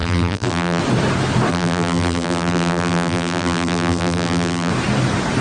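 Stone crushing and washing plant running: a loud, steady wash of machinery noise and moving stone over a low hum, broken sharply once less than half a second in.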